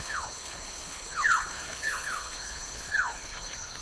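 Forest birds calling: short whistled notes that slide down in pitch, about seven of them, many in close pairs, over a steady high-pitched drone.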